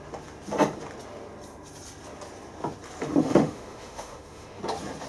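Metal workshop parts being handled on a cluttered bench while a tapered roller bearing is picked up: a few short knocks and clinks about a second in, around three and a half seconds in and near the end.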